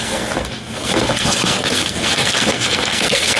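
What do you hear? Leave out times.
Crumpled packing paper crinkling and rustling as a pistol is unwrapped from a plastic gun case.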